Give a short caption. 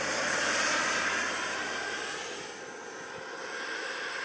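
Radio-controlled scale Lama model helicopter in flight, its motor and rotor giving a steady high whine. The sound fades as it moves off.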